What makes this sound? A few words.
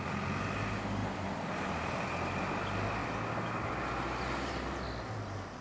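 vehicle engine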